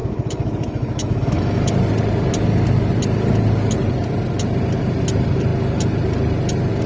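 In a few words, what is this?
car engine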